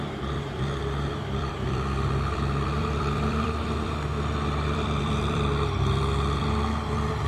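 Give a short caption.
Kubota M6040SU tractor's four-cylinder diesel engine running steadily as its front blade pushes mud through a flooded rice field, growing louder as it comes closer.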